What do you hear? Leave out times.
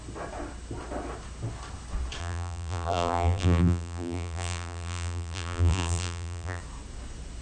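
Sporadic knocks and bumps from children moving at their desks.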